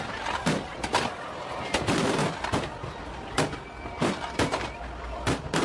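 Aerial fireworks shells bursting overhead: a quick, uneven run of bangs, about two a second, over a steady low rumble.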